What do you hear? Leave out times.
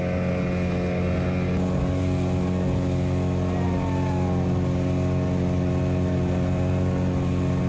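Outboard engine of a small river speedboat running steadily at cruising speed: a constant loud drone with a strong, unchanging hum, over the rush of water past the hull.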